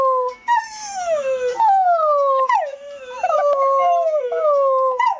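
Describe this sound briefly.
Dog howling along to a cell phone ringtone: a run of long howls, each sliding down in pitch, one after another.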